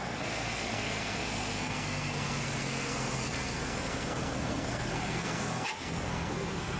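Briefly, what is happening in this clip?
Diesel coach buses driving up a winding hill road, engines running under load with the pitch rising and falling.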